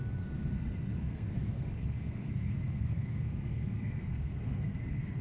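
Steady low rumble of a Tokaido Shinkansen train running, heard from inside the passenger car. The last tones of the arrival chime fade out at the start, and a faint steady high whine comes in about halfway through.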